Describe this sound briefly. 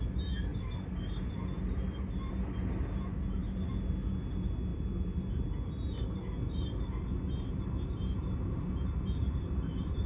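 A train in motion heard from inside the passenger car: a steady running rumble of wheels on track.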